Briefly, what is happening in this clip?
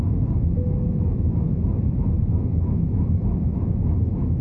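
Airbus A320 jet engines at takeoff thrust, heard inside the cabin by a window over the wing.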